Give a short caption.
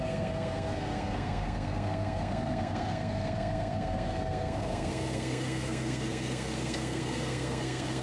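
Class 52 steam locomotive standing on a turning turntable.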